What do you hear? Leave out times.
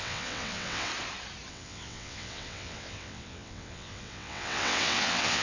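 Small waves washing onto a sandy beach.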